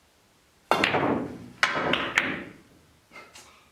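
A pool cue strikes the cue ball about a second in. Over the next second and a half come several sharp clicks of billiard balls hitting one another, then a fainter knock near the end.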